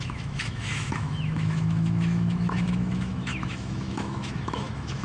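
Tennis balls being struck and bounced on the clay courts: a handful of sharp pocks at uneven intervals, with a low hum swelling and fading in the middle.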